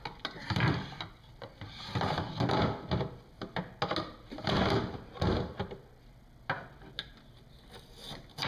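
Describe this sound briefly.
Toy dishes and play food knocking and clattering against a play kitchen and its metal sink as a small child handles them: irregular runs of sharp knocks with short pauses between.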